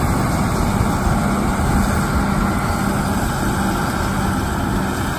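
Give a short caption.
Allis-Chalmers 7030 diesel tractor running steadily under load, pulling a John Deere 566 round baler that is picking up hay.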